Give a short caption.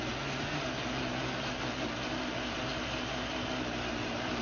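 Countertop blender motor running, grinding raw shad fillets with shrimp chunks into a paste so the fish bones are ground down.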